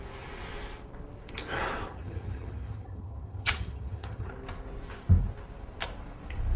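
A couple kissing: three quiet lip smacks about two seconds apart, with a breath around the first and a soft low bump of movement just before the last.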